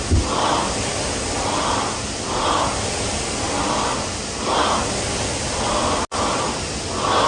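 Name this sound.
breathing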